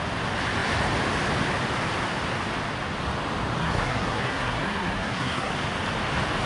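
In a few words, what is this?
waves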